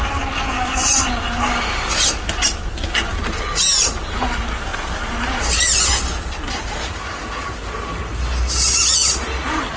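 Absima Sherpa RC crawler's small electric motor and gears whining faintly as it creeps along, with a few short high-pitched chirps scattered through.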